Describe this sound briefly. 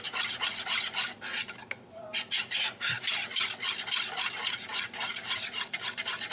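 Wire whisk beating pancake batter in a plastic mixing bowl: rapid scraping, tapping strokes against the bowl.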